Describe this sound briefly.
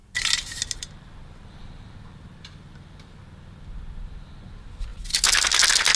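Aerosol spray-paint can hissing in repeated bursts.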